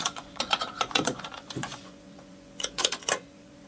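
Guitar pedalboard footswitches being pressed by hand: a quick run of sharp clicks at the start, another cluster about three seconds in and one more at the end, over a faint steady tone.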